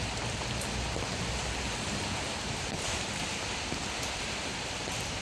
Soundscapes > Nature
rain hits leaves
The rain patters against the dense leaves.
leaves, rain, soundscape